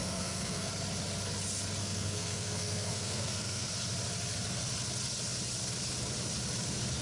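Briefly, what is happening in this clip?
New EMD SD70ACe diesel-electric locomotives, two-stroke V16 engines, working at high throttle as they pass pulling a loaded hopper train. The sound is a steady deep engine drone over the rumble of steel wheels on rail.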